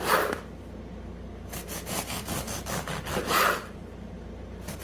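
A long knife sawing back and forth through a soft, crusty egg-white bread loaf on a wooden cutting board, a quick run of rasping strokes as slices come off. Two strokes stand out louder, about half a second in and about three and a half seconds in.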